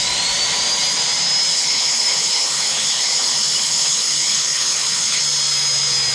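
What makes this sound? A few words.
circular saw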